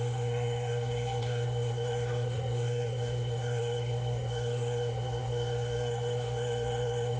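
Bendpak SP-7X scissor lift's hydraulic power unit running as the lift rises: a steady, unchanging motor hum with a faint whine above it.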